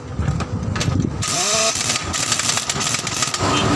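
Heavy pneumatic wheel-nut impact wrench on a wheeled trolley, running on a truck's wheel nuts: a loud mechanical running noise that settles into a steadier hum about three and a half seconds in.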